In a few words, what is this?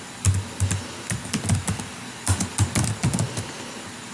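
computer keyboard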